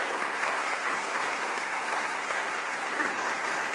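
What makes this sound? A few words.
applause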